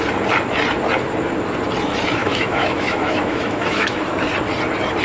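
A hand mixing chunks of chicken through a thick yogurt and spice marinade in a bowl: irregular soft wet squelches and clicks, stopping shortly before the end.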